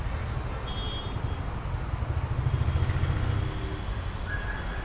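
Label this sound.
diesel engine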